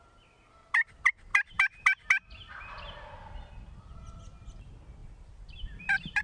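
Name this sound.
turkey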